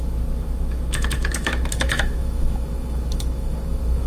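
Computer keyboard typing: a quick run of about ten keystrokes from about a second in, entering a number, with a few single clicks before and after.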